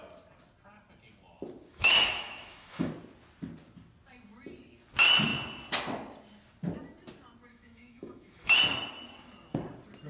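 A metal baseball bat hitting baseballs three times, about three and a half seconds apart, each hit a sharp ringing ping. Softer knocks follow as the balls land in the cage.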